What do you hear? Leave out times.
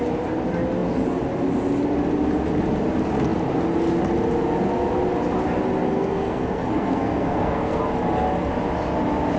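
Kintetsu 6413 series electric train accelerating away from a station, its traction motors whining in several tones that rise slowly in pitch over the rumble of the running gear.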